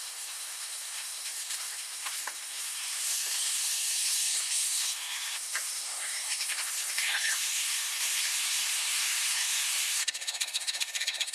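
Cordless drill running steadily with a hissing cut into wood. About nine and a half seconds in, the sound breaks into a fast, even rasping rhythm, which stops near the end.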